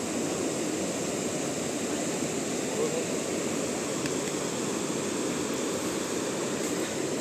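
Fast-flowing mountain river rushing, a steady, even roar of water that holds at the same level throughout.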